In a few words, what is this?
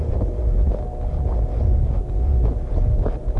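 wind noise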